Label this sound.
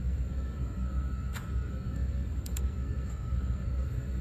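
aircraft cabin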